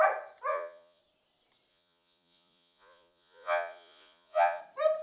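Dogs barking: two barks at the start, a pause of a couple of seconds, then four more barks in quick succession near the end.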